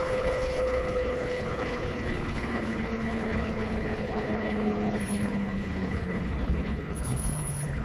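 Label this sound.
motorcycle exhaust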